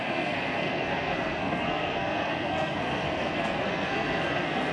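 Jet engines of an Airbus A320-family airliner running steadily at taxi power as it rolls along the taxiway: an even, continuous rumble and hiss.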